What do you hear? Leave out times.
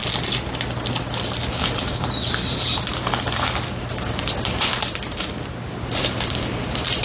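Crinkling and rustling of snack packaging as a Pocky box and its inner plastic pack are opened, in many short crackles.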